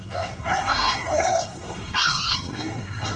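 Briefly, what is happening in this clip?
Chickens clucking and calling.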